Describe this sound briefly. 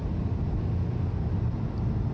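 Inside the cabin of a 2007 Chevrolet Impala gaining speed on the road: a steady low rumble of engine and tyres.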